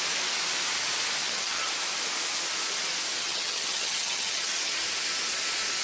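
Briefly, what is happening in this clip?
Waterfall dropping down a rock cliff into a plunge pool, rushing as a steady, even hiss.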